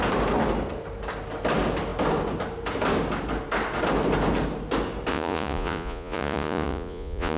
ratingen, cromforder allee, cromford museum - ratingen, cromforder allee, cromford museum 3
zentraler wasserantrieb der cromford web-
maschinen - langsamer anlauf und betrieb
soundmap nrw
topographic field recordings and social ambiences